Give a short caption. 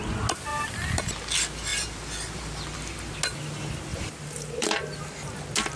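Heavy knife chopping raw stingray on a wooden chopping block.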